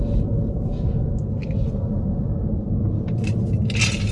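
Almonds and pecans tipped from a plastic measuring cup into a stainless steel mixing bowl, a short rattle about four seconds in, over a steady low rumble.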